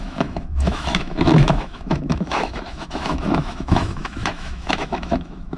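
Hands rubbing and pressing on car carpet and a floor mat: scattered scraping and rustling handling noises, with one louder knock about one and a half seconds in.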